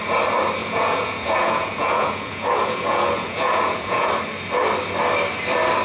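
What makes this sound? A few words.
model train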